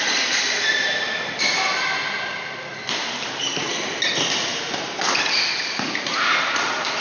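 Badminton rally: rackets striking the shuttlecock in an irregular run of sharp hits, with sneakers squeaking on the court floor, echoing in a large hall.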